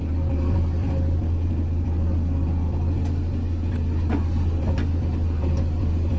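Diesel engine of a JCB 3DX Eco backhoe loader running steadily as the backhoe arm works, loading soil into a tractor trolley. A few light knocks come about three to six seconds in.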